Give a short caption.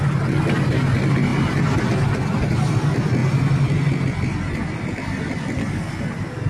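City street traffic.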